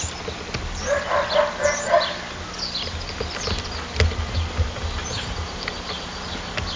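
Small birds chirping: many short, quick chirps and whistles, with a lower, fuller sound between about a half and one and a half seconds in.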